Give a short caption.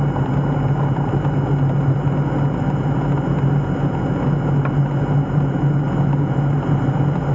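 Diamond DA42 twin-engine aircraft's engines and propellers running at taxi power, heard from inside the cockpit: a steady low drone.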